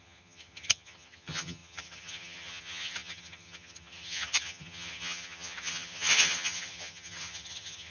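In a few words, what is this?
pruning shears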